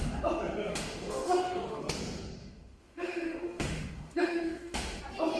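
Boxing-gloved punches and kicks landing on hand-held striking pads: several sharp slaps at uneven intervals, echoing in a large room.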